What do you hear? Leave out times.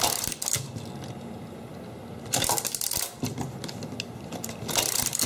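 R.C. Allen Model 75 mechanical adding machine's exposed mechanism clattering as its operating handle is pulled. Its levers, latches and ratchets make short bursts of sharp clicks.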